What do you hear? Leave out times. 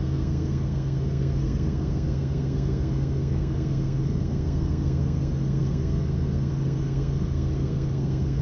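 Helicopter in flight: the loud, steady drone of its rotors and engine, with a constant low hum that does not change.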